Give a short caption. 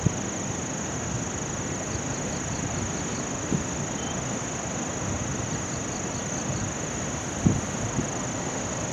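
Insects chirring in one steady, unbroken high tone over an even hiss, with faint repeated trills beneath it and a few short bumps.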